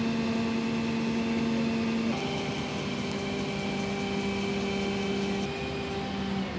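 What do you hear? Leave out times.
A heavy diesel engine running under load.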